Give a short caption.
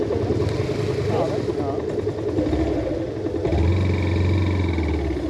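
Motorcycle engine running at low speed inside a parking garage, with a few brief throttle rises and falls over its steady note.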